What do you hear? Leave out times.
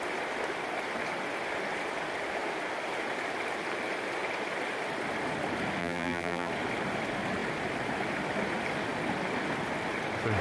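River water flowing, a steady rush.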